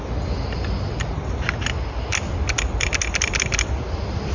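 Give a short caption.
Light clicks and rattles of a Glock 19-pattern pistol with a 3D-printed frame being handled while a failure to extract is cleared.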